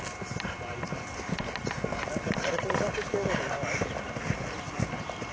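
Hoofbeats of a Thoroughbred–Welsh cob mare cantering on grass over a jump course, an uneven run of dull hoof strikes that thickens into a cluster of heavier strikes about two and a half seconds in. Background voices are heard beneath them.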